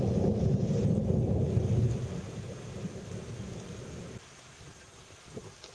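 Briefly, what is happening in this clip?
Thunderstorm.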